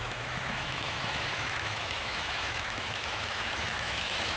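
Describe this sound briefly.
HO-scale model electric train running along the track, a steady rushing rattle of wheels on rails with a faint low motor hum. It grows louder as the train comes close, eases off.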